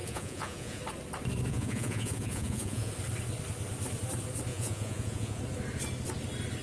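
Knife chopping green chillies and coriander on a wooden board in an aluminium bowl: quick, irregular sharp taps. Under them runs a low, pulsing engine rumble that swells about a second in and then slowly fades.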